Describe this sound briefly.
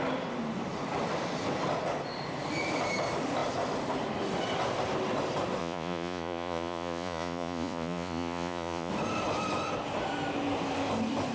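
JR West 283 series electric express train running slowly past, a steady rumble of wheels on rail with clicks over the rail joints and brief thin squeals from the wheels.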